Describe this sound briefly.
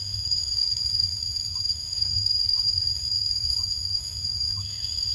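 Steady high-pitched drone of forest insects, several constant tones held without a break, over a low rumble. Faint short chirps and clicks are scattered through it.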